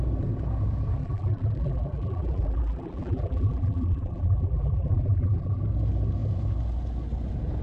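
Boat engine running with a steady low rumble and a thin steady whine above it.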